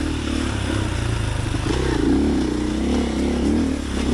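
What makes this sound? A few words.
motorcycle engine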